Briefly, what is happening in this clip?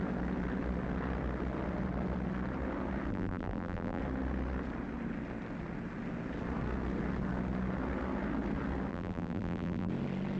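Vickers Wellington bombers' twin Bristol Pegasus radial engines droning steadily, their pitch wavering slightly.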